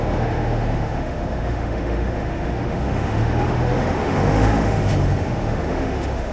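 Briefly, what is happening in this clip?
Street traffic: car and truck engines running at low speed, steady throughout.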